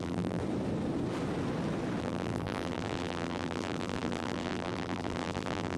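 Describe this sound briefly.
Steady wind rushing over the microphone with road noise from a vehicle moving along a highway.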